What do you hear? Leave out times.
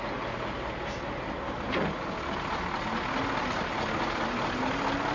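1978 Ford dump truck's engine idling steadily.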